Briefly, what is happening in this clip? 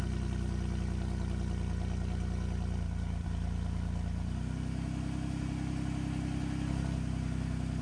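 Ford F-150's 2.7 EcoBoost twin-turbo V6 running with its exhaust split open at the flange ahead of the resonator and muffler, a loud, steady unmuffled drone.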